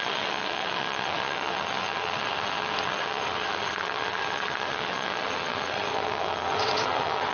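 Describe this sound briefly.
Caterpillar D10T bulldozer's diesel engine running steadily, heard from inside the closed cab.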